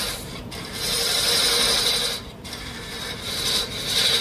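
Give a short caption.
Wood lathe spinning a live-edge oak vase while a drill-driven sanding disc rubs against it.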